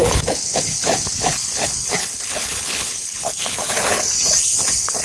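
Short scraping clicks of a knife working on a monitor lizard, several a second, over a steady high drone of forest insects that swells about four seconds in.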